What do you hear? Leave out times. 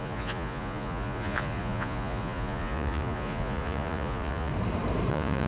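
Steady hum of a vehicle engine idling close by.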